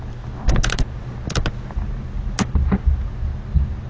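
Scattered sharp clicks from computer keys or buttons: a quick run of about four about a second in, a pair shortly after, then a few single taps.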